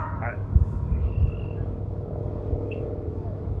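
A dog whining: a short falling whine right at the start, then a long, steady, faint whine.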